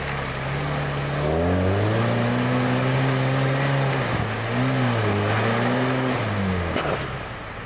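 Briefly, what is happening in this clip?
Compact pickup truck's engine revving hard as it churns through deep mud, the revs surging and dropping several times over a steady rush of spinning tyres and flung mud. It is the sound of a truck fighting to keep moving in the mud.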